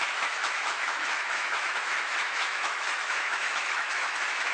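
Studio audience and contestants applauding, a dense and steady clapping that greets the last contestant named through to the next round.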